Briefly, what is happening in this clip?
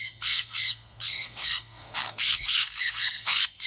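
A flock of sun conures calling: rapid runs of short, high-pitched calls that come thick and fast in bursts, with a few brief lulls.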